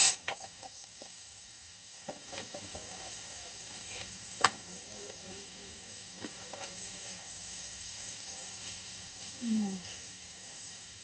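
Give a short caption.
Potato and ridge-gourd pieces dry-cooking in a nonstick frying pan without oil, with a faint steady sizzle. Over it come a few sharp clinks and knocks of a metal spoon against the pan.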